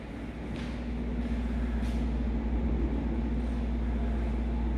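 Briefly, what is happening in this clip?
Steady low rumble of heavy machinery running at a construction site, with a constant droning hum over it.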